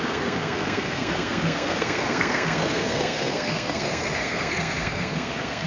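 Water rushing steadily along a narrow concrete channel beside a path, a constant running-water rush.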